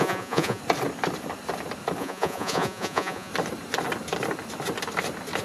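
Quick irregular plastic clicking and scraping as a round cargo-net anchor is worked loose from a 2012 Dodge Journey's rear cargo-area trim panel, several clicks a second.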